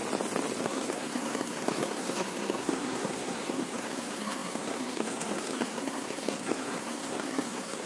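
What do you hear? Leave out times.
Monsoon rain falling on an umbrella held overhead and on the wet field around it: a steady hiss dotted with sharp drop ticks.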